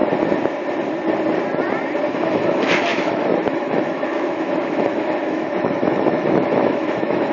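Steady mechanical rumble and hum of a large ship's engines and ventilation heard on deck, with a brief hiss about three seconds in.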